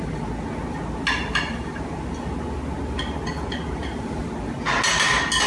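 Light clinks of a frying pan and chopsticks against a ceramic plate as an omelette is turned out onto it, with a louder run of clinks and knocks near the end. A steady low background hum runs underneath.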